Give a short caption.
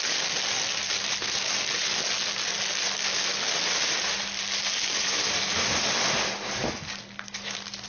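Plastic packaging crinkling and rustling as clothing is handled and unwrapped.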